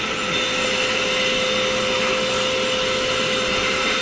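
Vacuum cleaner running steadily with a constant whine, its hose and crevice tool sucking up mouse-nest debris from a drawer cavity.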